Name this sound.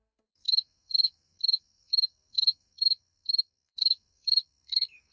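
cricket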